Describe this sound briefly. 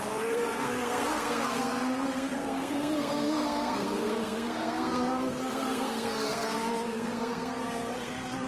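Several Legends race cars running on the track, their small motorcycle-derived engines overlapping, with the engine notes wavering up and down in pitch.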